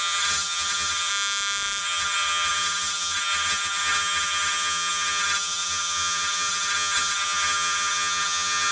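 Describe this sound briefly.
AC TIG welding arc on aluminum, a steady electric buzz that holds its pitch throughout, with slight swells in loudness.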